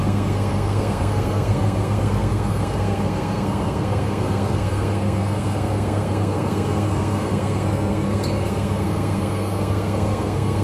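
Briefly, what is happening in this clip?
A large engine running steadily.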